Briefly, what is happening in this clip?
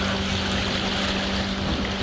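A motor running steadily under a constant rushing noise.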